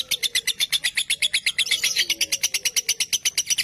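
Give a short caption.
Lovebird in a long 'ngekek'.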